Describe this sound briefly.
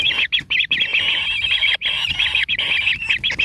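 Kingfisher nestlings in their burrow making a steady, dense stream of high begging calls.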